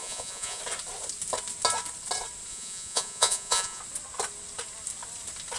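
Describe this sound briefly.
Garlic sizzling in oil in a metal wok over a gas burner, with a metal spatula scraping and clinking against the wok as it is stirred.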